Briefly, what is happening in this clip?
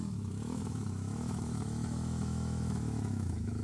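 Single-cylinder motorcycle engine, a CG-type motor bored out to 70 mm (over 300 cc), running stationary and revved again and again, its pitch climbing and falling, with many sharp cracks throughout.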